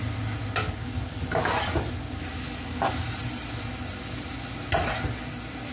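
Seasoned ground beef sizzling in a small saucepan on a gas burner as a metal spoon stirs it. The spoon scrapes and clinks against the pan about four times.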